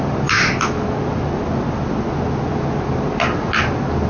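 Hand-held spark lighter clicking as it is worked at a Bunsen burner to light it: two sharp clicks about half a second in and two more near the end.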